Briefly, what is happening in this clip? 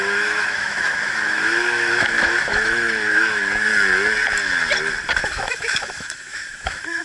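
Small 50cc scooter engine running under throttle with a steady whine, its pitch wavering up and down as it is revved over the rough track.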